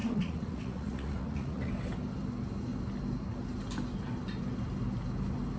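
A steady low mechanical hum, with a few faint clicks of utensils against bowls.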